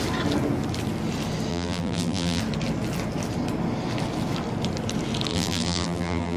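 Biting into a triangle kimbap wrapped in crisp dried seaweed: a crackly crunch just before the end, the loudest sound here, with a few lighter crackles earlier.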